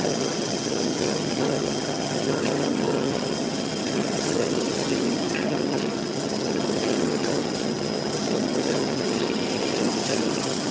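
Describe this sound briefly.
Large hydraulic blow-moulding machine for plastic drums running: a loud, steady machine hum with a thin high whine held over it.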